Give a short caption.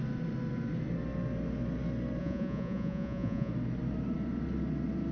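Hitachi 120 wheel loader's diesel engine running hard, heard from the cab, its pitch rising and falling again and again as the machine drives and works the bucket.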